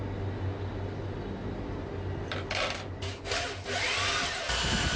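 Power drill driving screws into a melamine-faced chipboard fence board, in a few short runs over the second half, the motor pitch rising and falling, with the loudest run near the end.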